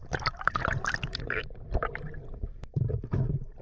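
Water gurgling and bubbling around an underwater camera, with irregular crackles and a low rumble. A single sharp click comes about three seconds in.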